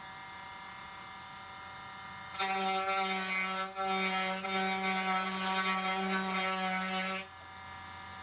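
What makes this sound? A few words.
rotary tool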